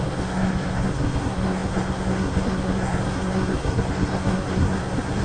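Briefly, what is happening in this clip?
Truck engine idling with a steady low drone that does not change.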